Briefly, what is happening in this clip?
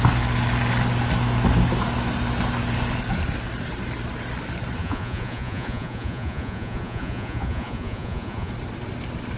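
Butter and rice liquor bubbling gently around pieces of surf clam in a small saucepan as the alcohol cooks off.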